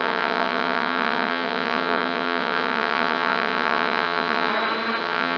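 MJX Bugs 2W quadcopter's brushless motors and propellers, picked up by a camera mounted under the drone: a steady buzzing hum made of several held tones.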